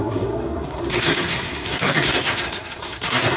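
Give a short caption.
Husky steel-tray wheelbarrow with a flat-free tire being wheeled over a door threshold and doormat, with long-handled tools loose in the tray. The wheel rolls with a steady low rumble, and three loud clattering knocks come as the barrow bumps over the sill and the tools rattle against the steel tray.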